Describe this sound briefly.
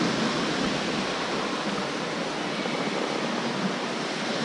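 Shopping-mall ambience.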